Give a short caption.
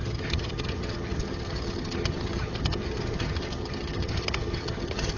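A small wooden part being hand-sanded with sandpaper: quick, scratchy rubbing strokes with scattered clicks.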